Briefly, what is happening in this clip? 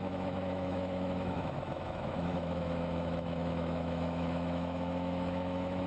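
Suzuki GSX-R sport bike's inline-four engine cruising steadily at low revs in sixth gear, heard from on board.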